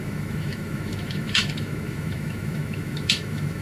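Two sharp clicks of small hard-plastic action-figure parts, less than two seconds apart, as a tiny missile launcher is pressed onto its round peg on the figure.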